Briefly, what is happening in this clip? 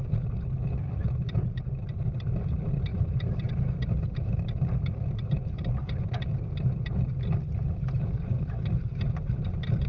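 Steady low rumble of water and wind noise as a Prindle 16 sailing catamaran moves through the water, heard close to the hull, with frequent light knocks and slaps throughout.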